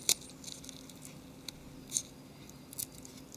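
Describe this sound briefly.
Metallic shielding tape crinkling and rustling as fingertips press and smooth it down onto the back of a tablet LCD panel, in irregular short crackles.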